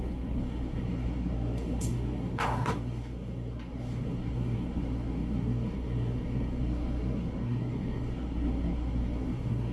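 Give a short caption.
A steady electrical hum.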